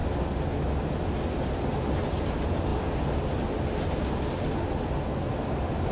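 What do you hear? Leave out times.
Steady low rumble inside an articulated bus cruising along the O-Bahn guided busway: engine and tyres running on the concrete guide track, unchanging throughout.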